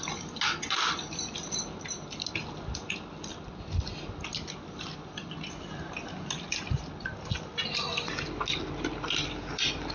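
People eating gupchup (pani puri): scattered short crisp clicks and small wet sounds as the hollow fried puris are cracked open, dipped in tamarind water and chewed.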